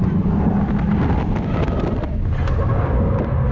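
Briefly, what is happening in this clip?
Subaru BRZ's flat-four engine running hard, heard from inside the cabin, while the tyres squeal in several long drift slides with short breaks between them.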